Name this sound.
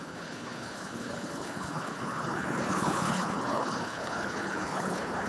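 engine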